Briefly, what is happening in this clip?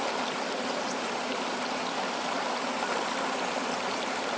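Clear, shallow mountain trout stream flowing over a rocky bed: a steady rush of running water.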